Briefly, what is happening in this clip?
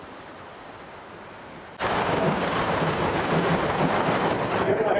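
Swift current rushing and splashing against a jon boat's hull as it is pushed upstream through a concrete culvert.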